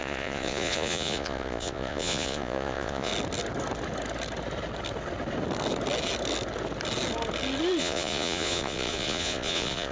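A boat's engine running under a steady rushing noise of wind and water, with a brief voice about seven and a half seconds in.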